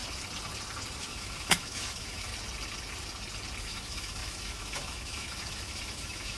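Cooking oil poured from a bottle in a thin stream into a wok, over a steady hiss. One sharp click about two seconds in.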